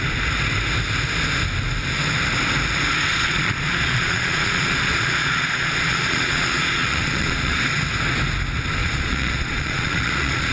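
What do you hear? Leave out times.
Loud, steady rush of wind over a helmet camera's microphone during wingsuit flight, the airflow at flying speed buffeting the mic.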